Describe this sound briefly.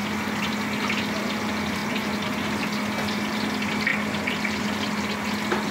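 Hot oil faintly sizzling and crackling in a large aluminium cooking pot.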